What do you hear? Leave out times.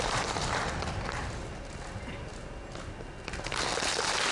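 Theatre audience and cast applauding.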